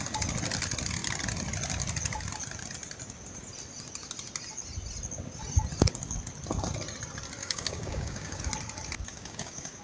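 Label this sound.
dove wings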